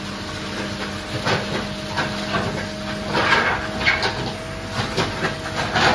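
Wet concrete being dragged and spread with a long-handled tool: irregular scraping, sloshing strokes, the strongest about three seconds in and near the end. Under them a machine hums steadily.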